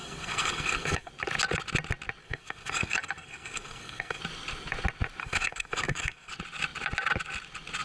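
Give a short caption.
Mountain bike riding fast down a rocky dirt trail: tyres on loose dirt and stones, and the bike rattling and knocking over bumps.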